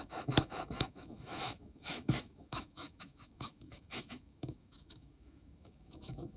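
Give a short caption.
Kinetic sand crunching and scraping as a plastic cookie cutter is pressed down through it.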